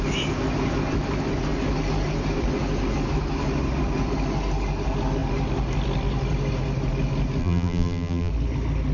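Dodge Challenger SRT's V8 idling loudly at close range, a steady deep rumble.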